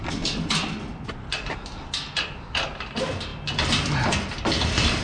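Irregular run of sharp knocks, clicks and rattles, a few a second, from something being handled or worked by hand.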